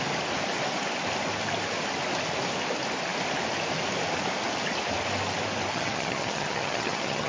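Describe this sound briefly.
A fast-flowing river running past: a steady, even wash of moving water.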